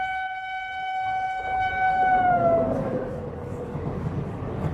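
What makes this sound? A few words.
passing train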